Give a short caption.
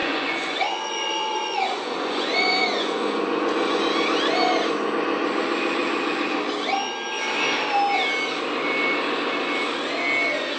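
Sound module of a 1/14 hydraulic RC articulated dump truck playing a simulated diesel engine running.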